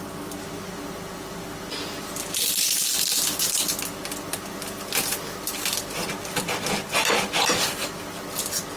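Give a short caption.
Crisp baked baklava pastry crackling as a knife and fork cut and pull it apart on a china plate, with the metal cutlery clinking and scraping on the plate.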